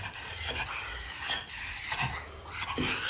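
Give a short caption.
A dog whining in high, wavering 'hee-hee' whimpers, almost without a break, eager and begging for her dinner.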